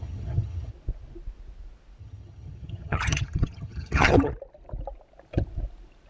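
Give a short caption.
Kayak capsizing and rolling back up again and again: loud splashes as the boat goes over and the paddler comes up, with sloshing and gurgling water in between, heard through the deck-mounted camera as it dunks under and comes back out.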